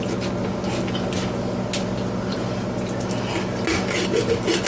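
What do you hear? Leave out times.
Large kitchen knife chopping through a raw chicken's backbone on a wooden cutting board.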